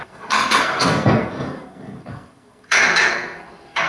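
Sharp metal knocks and clanks on a steel heating pipe as it is worked into place, about four blows with short ringing tails, the loudest about two and a half seconds in.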